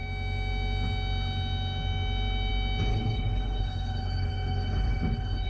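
Caterpillar 325 Next Gen excavator's diesel engine running steadily under hydraulic work, with a constant high whine over the rumble. A few soft knocks come about two and a half and four and a half seconds in.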